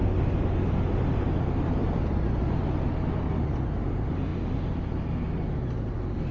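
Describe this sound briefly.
Honda CBR1100XX Blackbird's inline-four engine running steadily under wind rush while riding, growing gradually quieter.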